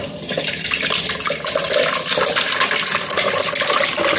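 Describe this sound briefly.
A liquid Jell-O, cream and fruit-cocktail mixture pouring from a glass bowl into a ring mould.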